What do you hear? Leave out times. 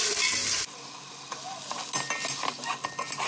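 Food sizzling and crackling in a hot pan.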